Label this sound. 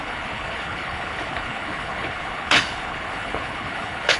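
wood chopping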